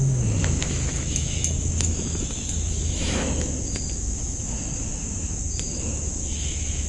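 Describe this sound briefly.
Steady, high-pitched chorus of insects singing in the woods.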